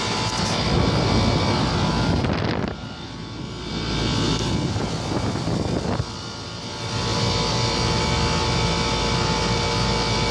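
Central air conditioner condensing units running: a steady rush of air from the condenser fans over a steady hum, dipping in level twice for a moment.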